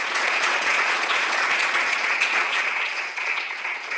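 Audience applause: many hands clapping together in a steady, dense patter that dies away near the end.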